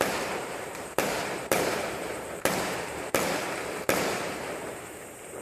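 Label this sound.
fireworks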